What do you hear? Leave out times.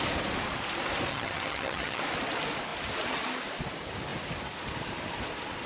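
Wind buffeting the microphone over the rush and splash of sea water streaming past the hull of a sailing yacht making way through choppy ocean: a steady, even roar of noise.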